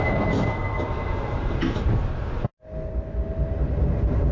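Hokuriku Shinkansen train's sliding door closing, with a steady high warning tone that stops just after the start and two knocks as the door shuts. After a brief gap, the train rumbles as it pulls away, with a faint steady motor whine.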